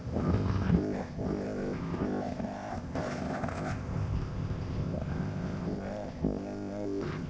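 Dirt bike engines revving hard, the pitch climbing in repeated sweeps and dropping back as the throttle is worked and gears change, over a steady low rumble.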